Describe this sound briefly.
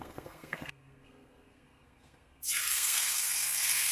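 Spice-coated fish sizzling in hot oil in a frying pan.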